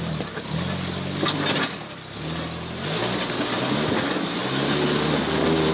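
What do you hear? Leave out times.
Off-road truck engine revving in repeated surges as it climbs a rocky trail.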